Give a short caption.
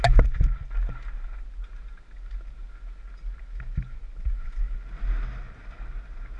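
Mountain bike running fast downhill: wind rushing steadily over the microphone with tyre noise, broken by several sharp knocks and rattles as the bike hits bumps on the trail.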